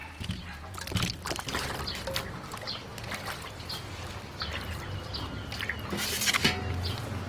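Hands swishing and splashing vegetables in a metal basin of water while washing them, with irregular drips and trickles of water.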